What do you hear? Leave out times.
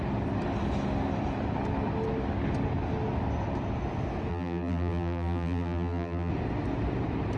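Steady low mechanical rumble.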